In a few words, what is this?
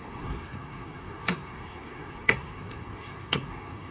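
click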